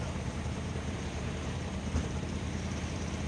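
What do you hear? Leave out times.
Engine of a Mahakam river taxi boat running steadily as the boat travels past on the river.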